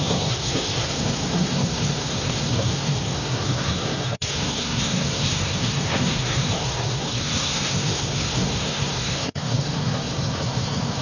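Small whole fish frying in hot oil in a wok, a steady sizzle that breaks off sharply for an instant a few times and is a little quieter near the end.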